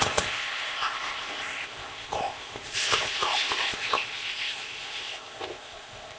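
Radish greens and potatoes sizzling in a wok, stirred with a metal ladle that clicks and scrapes against the pan. About three seconds in, a louder hissing sizzle rises as buttermilk is poured into a small iron karahi of spices tempered in hot oil. The sizzle then dies down.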